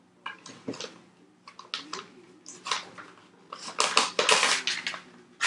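Soft handling noises: scattered light clicks and paper rustling as an envelope is reached for and picked up, busiest about four to five seconds in.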